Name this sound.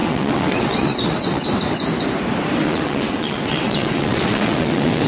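surf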